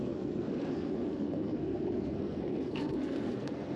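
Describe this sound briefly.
Steady rumble of wind and water around an open boat, with a few sharp knocks.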